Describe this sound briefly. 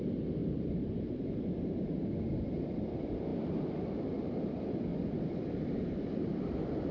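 Ocean surf breaking and washing up a sandy beach, with wind buffeting the microphone in a steady, loud rush.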